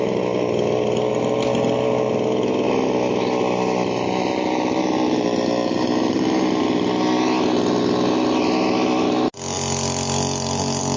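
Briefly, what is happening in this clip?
Kingpark petrol chainsaw running at high speed while cutting logs.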